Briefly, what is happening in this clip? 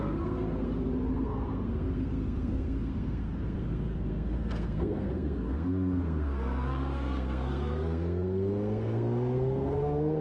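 Sport motorcycle engine running and revving.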